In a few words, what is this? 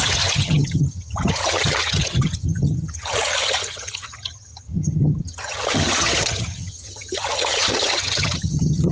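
water splashing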